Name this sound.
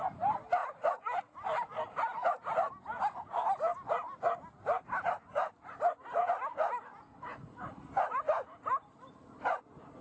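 dog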